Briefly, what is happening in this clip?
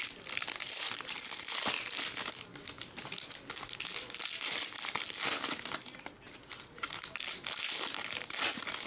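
Foil trading card packs crinkling and tearing as they are ripped open by hand, in repeated bursts of crackling.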